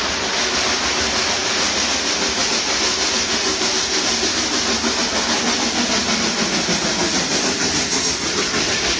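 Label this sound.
steam train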